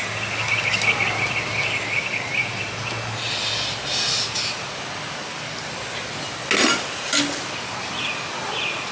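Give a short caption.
Outdoor chorus of chirping animals, short pulsed chirps repeating steadily over a low hum, broken by a few sharp knocks of plant pots being handled on a glass-topped table.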